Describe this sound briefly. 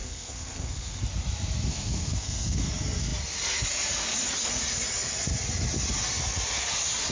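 Gas cutting torch hissing steadily as it cuts up the steel trolleybus body.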